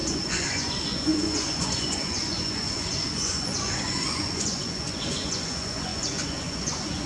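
Outdoor ambience: a steady high-pitched whine with many short, high chirps scattered through it, and a brief lower squeak about a second in.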